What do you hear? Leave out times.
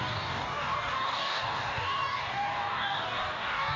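Busy volleyball hall: a steady hubbub of many players' and spectators' voices, with frequent sharp hits of volleyballs being struck and bouncing on the court floor, echoing in the large hall.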